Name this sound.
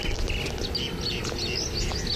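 ambience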